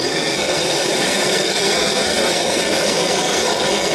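Gas blowtorch flame burning steadily, heating a copper disc to melt the solder holding two wires.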